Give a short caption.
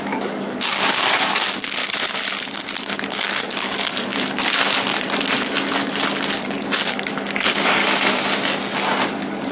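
A plastic LEGO parts bag crinkling while loose plastic bricks clatter and click against each other and the table as they are poured out and sorted by hand.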